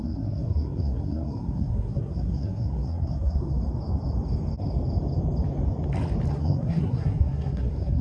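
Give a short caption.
Insects calling in a steady, rapidly pulsing high trill over a louder low rumble, with a few faint ticks.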